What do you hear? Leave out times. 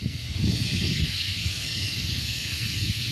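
Diesel locomotive approaching with a steady low rumble.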